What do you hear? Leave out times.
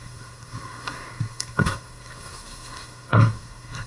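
Separate knocks and taps on an end-grain wooden cutting board: a santoku kitchen knife's blade striking the board as it cuts through bread cubes.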